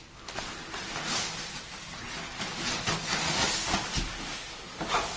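Rustling and crinkling of a disposable protective coverall as its hood is pulled up over the head, with a few soft knocks.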